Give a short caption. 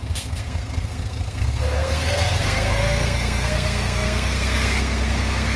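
Heavy diesel engine of the earthmoving machinery running under load.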